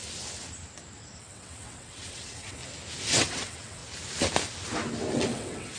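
Sri Lankan wild elephant tearing leafy branches from a tree with its trunk. Leaves rustle and twigs crack, loudest about three and a half seconds in, with another crack about a second later, more rustling, and a sharp snap near the end.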